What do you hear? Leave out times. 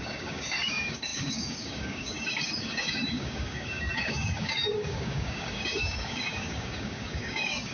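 Freight train of autorack cars rolling past: a steady rumble of wheels on rail with frequent clanks and rattles from the cars.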